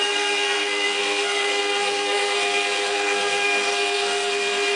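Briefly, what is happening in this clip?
Kupfermühle four-sided planer (moulder) running steadily, its motors and cutterheads spinning with a continuous hum of several steady tones over a broad rushing noise.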